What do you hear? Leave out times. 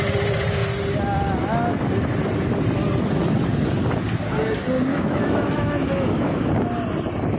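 Motorcycle engine running while riding, with wind rushing over the microphone.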